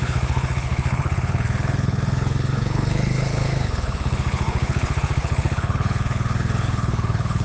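Motorcycle engine running at low road speed, with a steady, fast train of firing pulses. The engine note dips briefly about three and a half seconds in.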